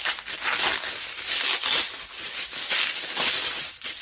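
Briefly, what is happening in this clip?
Heavily taped, see-through plastic wrapping being pulled apart by hand: irregular crinkling, rustling and tearing in uneven bursts.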